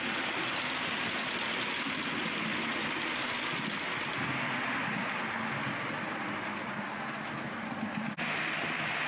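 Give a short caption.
4 mm scale model trains running along the layout track: a steady whirring rush of wheels and small electric motors.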